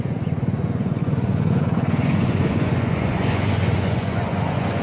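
Several small motorcycles and scooters running past in a group, their engine noise steady and growing louder about two seconds in as they come close.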